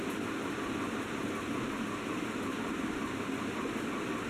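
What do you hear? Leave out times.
Steady, even background noise with no breaks or changes in level.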